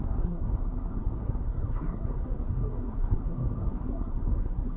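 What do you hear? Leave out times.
Cabin noise of a 2018 Toyota C-HR with its four-cylinder engine and CVT, driving on the road.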